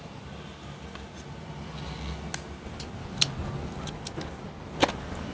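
Metal spoon clicking and scraping against a plastic tub and a plastic mixing bowl while scooping soft cheese: a few scattered light clicks, the sharpest about three and a half and five seconds in.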